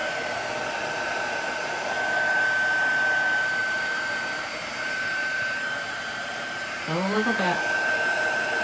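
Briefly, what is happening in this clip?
Handheld craft heat tool blowing steadily with a high whine, drying a freshly inked layer of chalk ink so the next colour won't bleed.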